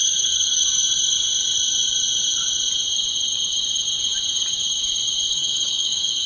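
Steady chorus of insects along a forest stream, a continuous high-pitched shrill drone.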